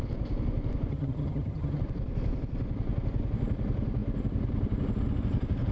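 Yamaha R15 V3's single-cylinder engine running as the motorcycle slows down, with road noise, heard from the rider's seat.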